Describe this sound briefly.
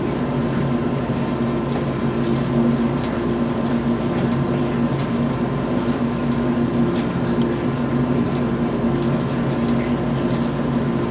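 Steady machine hum of room equipment, even and unchanging.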